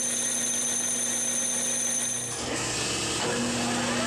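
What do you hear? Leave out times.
Metal lathe running with a steady whine.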